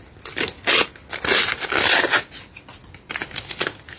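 A sticker packet wrapper being torn open by hand: several short ripping tears, the loudest about a second to two seconds in, followed by fainter crinkling as the wrapper is pulled apart.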